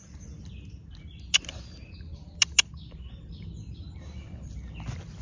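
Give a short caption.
Rustling from a dog nosing about an upturned terracotta flowerpot.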